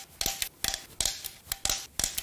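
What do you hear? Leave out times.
Ratchet wrench clicking as it backs off camshaft bearing-cap bolts on an aluminium cylinder head.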